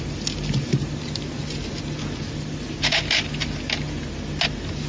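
Small beads clicking and ticking as they are handled and strung on fishing line, with a quick cluster of clicks about three seconds in and single ticks after it, over a low steady hum.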